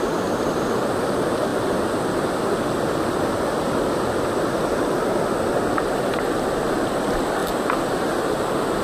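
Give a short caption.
Shallow rocky river flowing over stones in a riffle: a steady rush of water, with a few small ticks late on.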